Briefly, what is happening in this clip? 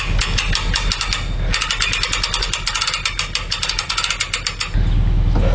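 Hand-cranked trailer winch ratchet clicking as the airboat is winched up onto the trailer.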